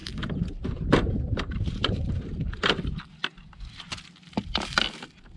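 Plastic lower cowl panel of a Honda CB Hornet 160R being pulled free of its clips and set down: a run of sharp plastic clicks, knocks and rattles.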